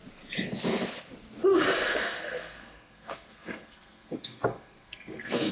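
Breathy snorts and puffs of breath, the loudest about one and a half seconds in, followed by a few light clicks.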